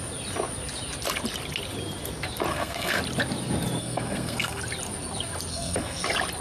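Water splashing and dripping in a plastic tub as fish fillets are rinsed by hand and lifted out, with scattered small splashes and drips.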